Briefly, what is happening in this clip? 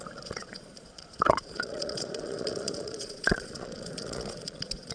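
Underwater sound of a snorkeling swim.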